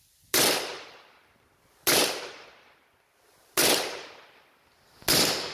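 Four shots from a 12-gauge M4 shotgun with a 14-inch short barrel, firing Federal low-recoil Flight Control buckshot. The shots come about a second and a half apart, and each one echoes and dies away before the next.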